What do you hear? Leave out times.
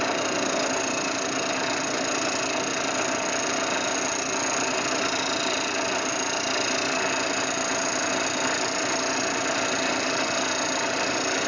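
Vertical milling machine running, its cutter taking a facing pass across the aluminum parting surface of a Harley-Davidson panhead crankcase half, to flatten the welded-up face. A steady cutting noise over the hum of the spindle, unchanging throughout.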